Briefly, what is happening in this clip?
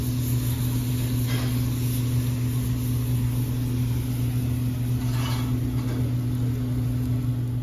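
Steady, loud machine hum.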